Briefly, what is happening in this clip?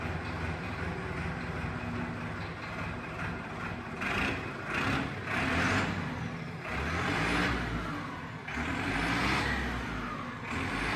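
Turbocharged tractor diesel engine running steadily.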